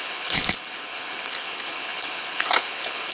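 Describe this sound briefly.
Computer mouse and keyboard clicks.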